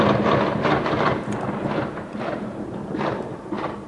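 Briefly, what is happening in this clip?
New Year's fireworks going off.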